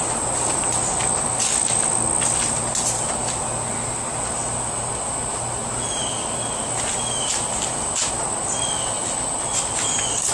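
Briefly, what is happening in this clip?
Insects droning steadily at a high pitch.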